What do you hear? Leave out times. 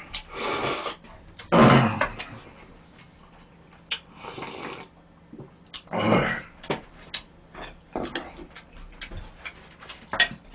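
Close-miked eating sounds: a series of loud, wet slurps and sips from a bowl of broth.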